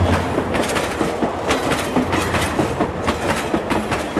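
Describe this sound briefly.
Train running on rails, its wheels clattering over the rail joints in a fast, even clickety-clack that goes on without a break.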